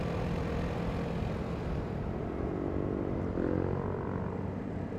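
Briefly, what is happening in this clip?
Vespa Primavera 150 scooter's single-cylinder engine running at a steady cruising speed, its steady hum under a constant rush of wind on the microphone.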